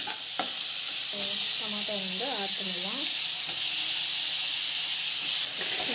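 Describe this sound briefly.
Pirandai stems, onion, dal and chopped tomatoes sizzling in hot oil in a pan while a metal spatula stirs and scrapes them, with squeaky scrapes of the spatula across the pan. This is the frying of the base for a chutney.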